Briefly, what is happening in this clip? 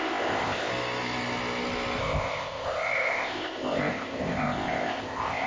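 Small two-stroke engine of a handheld lawn tool running.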